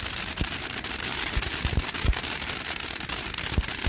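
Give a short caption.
Sky Bacon Fireworks' American Forever ground fountain burning: a steady hiss of spraying sparks with many sharp crackling pops.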